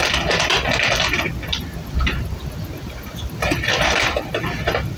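Plastic food wrapping crinkling and crackling in short bursts while being handled, the busiest bursts near the start and again around four seconds in.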